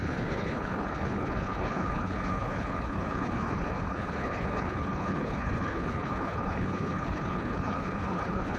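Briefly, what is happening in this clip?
An FPV model aircraft's motor and propeller whining steadily, heard through its onboard camera's microphone under heavy wind rush.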